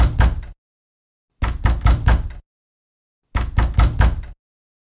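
Three quick runs of heavy knocks, about four knocks each, spaced about two seconds apart.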